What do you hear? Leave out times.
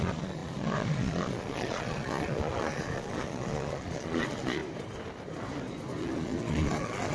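Several motocross bikes running and revving as they pass close by one after another, their engine notes overlapping and rising and falling.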